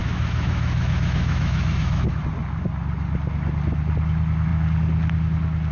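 A car driving on wet road, heard from inside: a steady low engine and road drone under a loud hiss that drops away suddenly about two seconds in, with a few faint clicks after.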